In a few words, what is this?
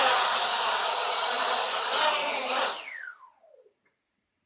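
quadcopter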